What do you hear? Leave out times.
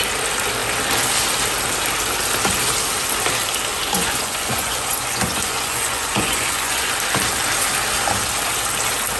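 Chicken pieces sizzling in a frying pan of simmering broth: a steady crackling hiss.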